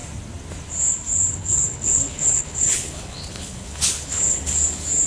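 Insect chirping: short high-pitched chirps at about three a second, in two runs of a couple of seconds each, with two faint clicks in between.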